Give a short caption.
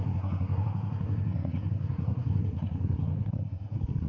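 Motorcycle engine heard from the rider's seat while riding, its pitch climbing and falling as the bike accelerates and eases off.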